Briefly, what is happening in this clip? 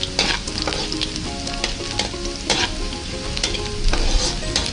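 Chopped onion and spring onion sizzling in hot oil in a wok, stirred with a metal spatula that scrapes and taps the pan in frequent sharp clicks. The aromatics are being fried until golden.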